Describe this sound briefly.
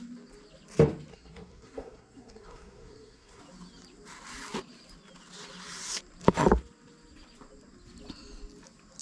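Kitchen knife slicing a red chili pepper on a plastic cutting board: light taps and scrapes.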